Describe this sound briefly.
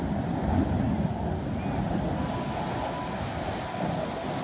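Wind rumbling on the microphone over the distant roar of a fighter jet.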